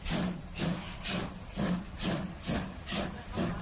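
German Class 01 steam locomotive working past under steam, its exhaust beating in even chuffs about twice a second, with steam hissing from the open cylinder drain cocks.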